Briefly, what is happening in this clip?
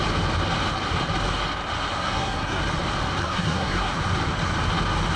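Honda NC750 motorcycle riding through city traffic, its parallel-twin engine mixed with road and wind noise.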